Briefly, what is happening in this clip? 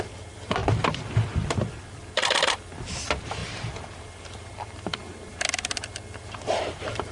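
Handling noise: scattered clicks and knocks.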